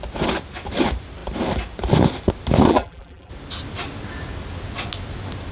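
A screw-on lid being twisted off a glass jar by hand: a run of short scraping turns, the loudest two about two seconds in, then only faint handling clicks.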